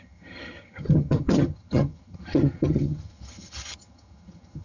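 Several clunks and knocks as the metal gearbox housing of a SPID RAU rotator's worm-drive motor is handled against a wooden workbench, then a short scrape. The motor is not yet running.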